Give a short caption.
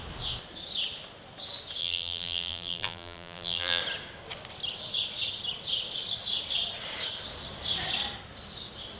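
Birds chirping in short, repeated high calls.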